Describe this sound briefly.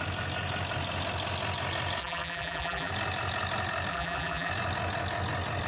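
7.3 Power Stroke V8 turbo-diesel running with its Holset HX50 turbocharger, a fast steady diesel clatter with strong hiss.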